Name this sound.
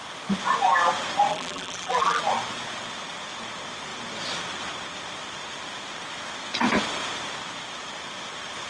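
room tone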